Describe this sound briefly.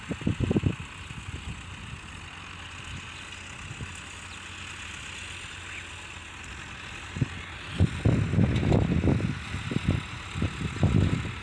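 Massey Ferguson 385 tractor's four-cylinder diesel engine running while it pulls a rear scraper blade through the soil, growing louder as it comes closer, with irregular low surges.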